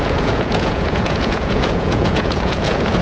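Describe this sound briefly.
Wind buffeting a camcorder microphone on the open deck of a moving cruise ship: a steady, loud rumble and crackle.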